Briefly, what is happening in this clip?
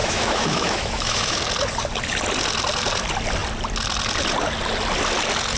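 Small waves lapping and washing on a sandy shore, a steady splashing wash without a break.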